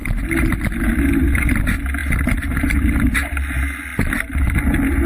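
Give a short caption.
Mountain bike riding over a dirt and leaf-covered jump trail: wind buffeting the microphone as a steady low rumble, with tyre noise and frequent sharp rattles and knocks from the bike over bumps and landings.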